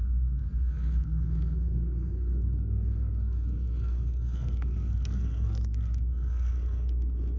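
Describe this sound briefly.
Spinning reel being cranked steadily to retrieve a lure, a soft continuous whir with a few faint clicks, over a steady low rumble.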